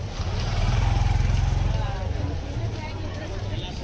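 A low engine rumble that swells in the first half and fades after about two seconds, over the chatter of a crowd.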